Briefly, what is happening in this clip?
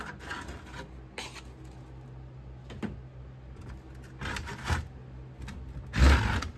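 Irregular clicks and knocks as quick-release bar clamps are undone and small metal sand-casting flasks and wooden boards are lifted, flipped and set down on a plastic tray.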